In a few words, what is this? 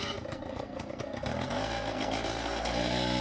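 ATV engine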